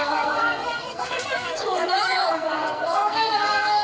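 Several people talking at once, with a man speaking over a microphone among them. About three seconds in, a steady held tone begins and carries on.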